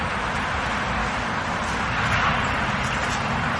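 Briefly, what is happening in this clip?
Distant city traffic: a steady low rumble under an even hiss, with a few faint ticks.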